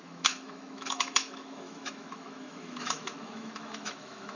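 Small screwdriver working a screw out of a pistol's frame: a few sharp clicks about half a second and a second in, then lighter ticks and scraping as the screw is turned.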